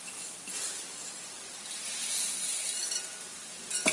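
Chocolate vermicelli sprinkles rustling softly as a hand scoops them from a paper-lined bowl and presses them onto the cream-coated side of a cake, the loose ones falling back onto the paper; a sharp tap near the end.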